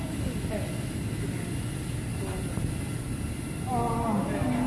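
Children's voices chattering over a steady low mechanical rumble from many small LEGO robots driving across a hard floor. About three and a half seconds in, the voices grow louder and excited.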